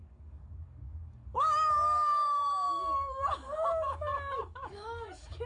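A long, high-pitched scream starting about one and a half seconds in and held steady for nearly two seconds, as slime is smeared onto a face, then breaking into short shrieks and laughter.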